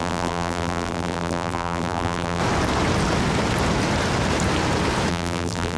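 Steady rain falling on a city street: an even, continuous hiss.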